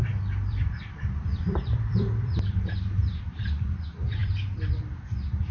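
Small birds chirping in a rapid run of short, falling chirps, several a second, over a steady low rumble.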